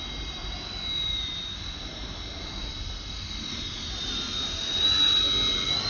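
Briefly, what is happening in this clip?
Eachine E129 micro RC helicopter's motor running with a steady high-pitched whine.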